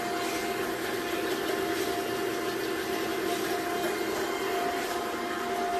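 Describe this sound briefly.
Okamoto 12 x 24 automatic surface grinder running under power: a steady mechanical drone with a thin whistle that fades in and out.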